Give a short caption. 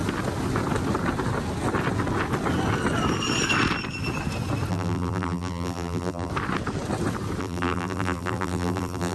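Wind buffeting the microphone over the rumble of the Slinky Dog Dash roller coaster train running along its steel track.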